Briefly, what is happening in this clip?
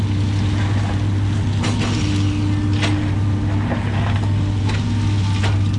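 Caterpillar excavator's diesel engine running steadily, heard from inside the cab, with a higher tone that comes and goes as the hydraulics work the boom and bucket. Crushed driveway rock hisses and rattles as the bucket scoops and dumps it.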